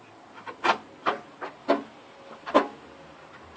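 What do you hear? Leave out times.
Clear plastic blade guard of a Makita 2704 table saw being fitted onto its riving knife by hand: a series of sharp clicks and knocks of plastic on metal, about eight in all.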